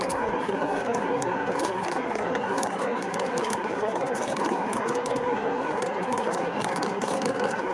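Scattered light clicks and rattling over a steady hum.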